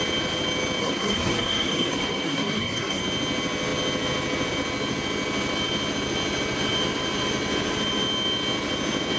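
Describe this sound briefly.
Military helicopter in flight, heard from inside its cabin: a steady rush of engine and rotor noise with several steady whining tones over it.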